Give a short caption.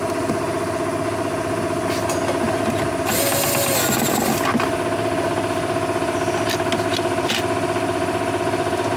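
A few loud, noisy bursts of handling.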